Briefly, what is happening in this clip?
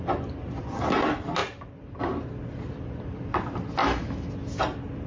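A hardcover book and a wire book stand being handled and set down on a kitchen countertop.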